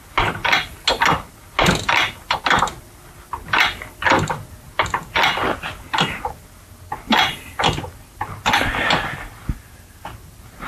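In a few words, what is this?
hydraulic press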